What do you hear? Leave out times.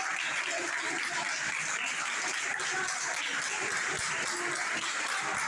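A crowd of people clapping their hands continuously as they walk.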